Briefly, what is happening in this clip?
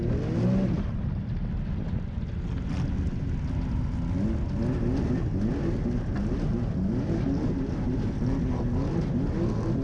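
ATV engine running under load as it is ridden through snow, revving up and down again and again.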